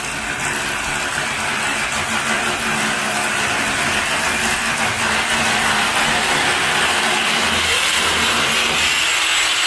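A small motor or engine running with a steady hum and hiss. It grows louder over about ten seconds, then falls away sharply near the end.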